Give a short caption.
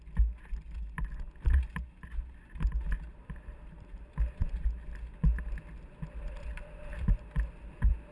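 Downhill mountain bike rattling and knocking over rough forest trail at speed, with irregular hard thuds from roots and bumps. A low wind rumble on the camera microphone runs under it.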